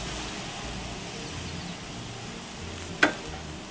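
Honeybees buzzing around an open horizontal Langstroth hive over a steady hiss, with one sharp click about two and a half seconds in.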